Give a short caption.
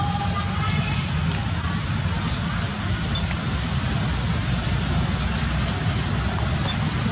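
Forest ambience.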